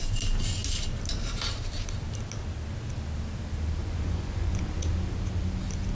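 Multimeter test probes being set against the terminals of a small circuit board: a few faint, scattered clicks and light scraping, over a low steady hum.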